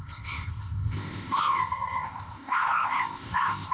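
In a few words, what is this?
dog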